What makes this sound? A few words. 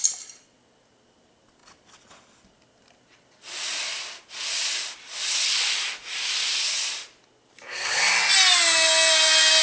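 router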